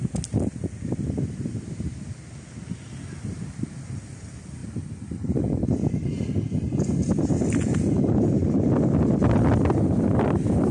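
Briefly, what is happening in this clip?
Wind buffeting the microphone: a low, gusting rush of noise that dips.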